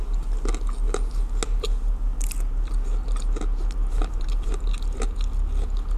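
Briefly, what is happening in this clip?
Close-up chewing and biting of edible clay, Ural clay soaked in blue Uzbek clay, cracking and crunching between the teeth in a steady run of small crunches.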